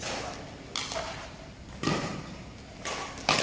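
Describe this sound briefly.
Badminton rally.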